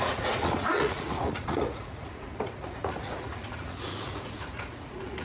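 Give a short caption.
Light clicks and knocks from a metal tripod light stand being handled as its legs are spread.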